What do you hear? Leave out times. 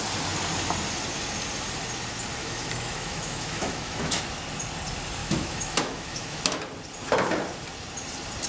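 A police patrol car's door being opened and the officer climbing in: scattered clicks and knocks of the door and her duty gear.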